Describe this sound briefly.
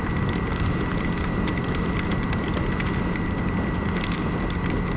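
Motorcycle engine running at a steady cruise on a wet road, under a constant rush of wind and tyre spray, with a steady drone and a thin whine held throughout.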